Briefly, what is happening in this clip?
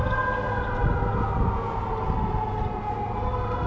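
Emergency vehicle sirens wailing, their pitch rising and falling slowly in overlapping sweeps.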